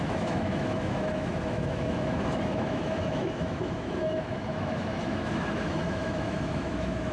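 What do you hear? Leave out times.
Articulated low-floor tram running past on a curved track loop.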